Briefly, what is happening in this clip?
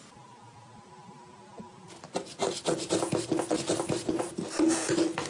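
Workshop sounds of a motorcycle wheel being stripped: metal tools clicking and clanking, with a socket ratchet working on the hub.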